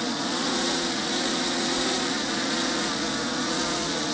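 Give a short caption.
FPV racing quadcopter's brushless motors and propellers whining in flight, one propeller missing about a centimetre from its tip.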